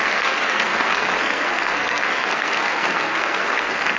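An audience applauding steadily, easing slightly toward the end.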